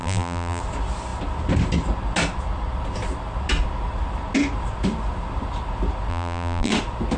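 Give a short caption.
Scattered light knocks and clicks at irregular intervals, about a dozen in all.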